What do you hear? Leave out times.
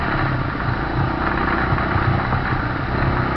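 Vehicle driving steadily along a stony dirt track, its engine running at an even pace under continuous rough-surface road noise.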